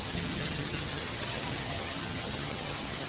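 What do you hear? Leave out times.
Heavy rain pouring down and muddy floodwater rushing through a street, a steady hiss.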